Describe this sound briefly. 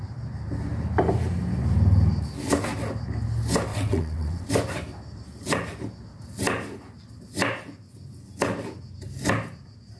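Knife chopping on a cutting board.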